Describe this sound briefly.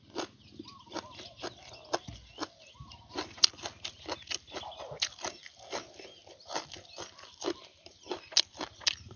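A man chewing a mouthful of food close to the microphone, with an irregular run of sharp crunches and wet mouth smacks.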